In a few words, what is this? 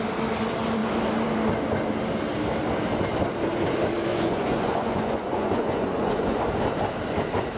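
electric train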